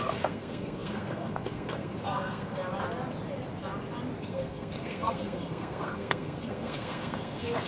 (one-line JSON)
{"title": "Martin Buber St, Jerusalem - Library At Bezalel Academy of Arts and Design", "date": "2019-03-25 10:35:00", "description": "Library At Bezalel Academy of Arts and Design.", "latitude": "31.79", "longitude": "35.25", "altitude": "811", "timezone": "Asia/Jerusalem"}